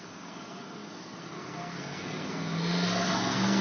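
A car driving past on the street: engine hum and tyre noise growing steadily louder as it approaches, loudest near the end.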